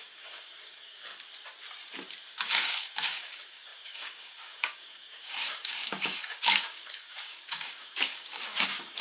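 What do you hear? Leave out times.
Close-up eating sounds: crunching and chewing of dry puffed rice and fried fritters, mixed with a steel spoon scraping and clicking on a steel plate.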